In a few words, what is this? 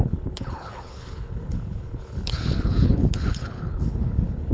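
lightsaber blades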